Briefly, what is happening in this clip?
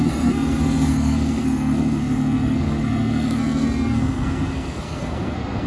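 Porsche 911 Turbo (996) twin-turbo flat-six driving past close and pulling away.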